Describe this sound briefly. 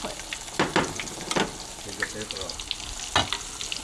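Onion rings frying in hot oil in a metal pan, a steady sizzle with small crackles.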